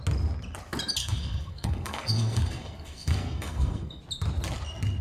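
A basketball bouncing on a wooden sports-hall floor in irregular dribbles, with short high squeaks of trainers on the court in between.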